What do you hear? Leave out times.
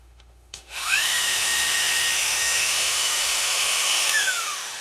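Dremel 4300 rotary tool with its flex shaft attached, running with a high whine.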